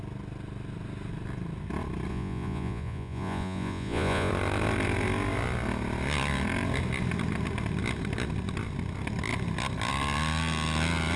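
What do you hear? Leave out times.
A 2006 Honda TRX450R sport quad's single-cylinder four-stroke engine revving up and down over and over as it is ridden hard on a dirt track, heard from a helmet-mounted camera.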